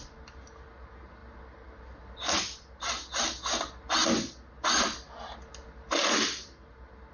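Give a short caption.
Cordless drill driving screws through aluminium corner trim in short bursts. There are three quick bursts.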